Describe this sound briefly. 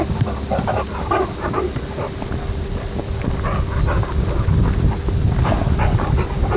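A dog panting in short rapid breaths close by, in clusters, over the thumps and rustle of quick footsteps on a dirt forest trail.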